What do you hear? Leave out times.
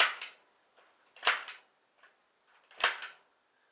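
Hand staple gun firing staples to fix welded wire mesh onto a timber frame.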